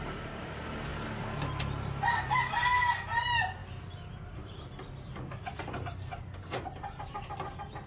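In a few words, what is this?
rooster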